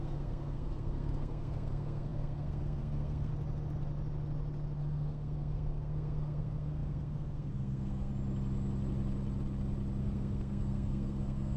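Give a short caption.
Peterbilt 379 semi truck's diesel engine droning at highway cruise, heard from inside the cab, its note shifting a few times.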